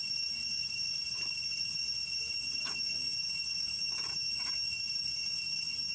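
Steady high-pitched drone of cicadas, holding several even tones without a break, with a few faint short knocks over it.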